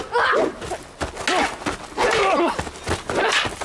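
Armoured fighters grunting and crying out with effort as they grapple and spar, mixed with sharp knocks and clatter of blows and plate armour.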